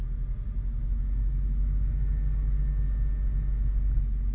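Diamond DA-40F light aircraft's four-cylinder Lycoming piston engine running at taxi power, heard from inside the cockpit as a steady low drone that grows a little louder over the first second or so as the plane taxis onto the runway.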